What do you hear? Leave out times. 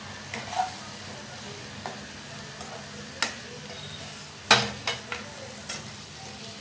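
A spatula stirs eggplant curry in a non-stick frying pan over a low sizzle of frying. Scattered sharp scrapes and taps of the spatula against the pan stand out.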